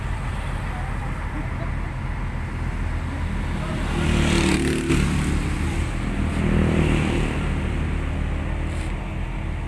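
A motor vehicle engine running steadily, swelling louder about halfway through and again shortly after, with voices in the background.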